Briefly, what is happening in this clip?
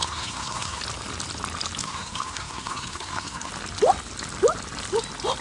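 Pork belly frying in hot oil in a wok: a steady sizzle with fine crackles.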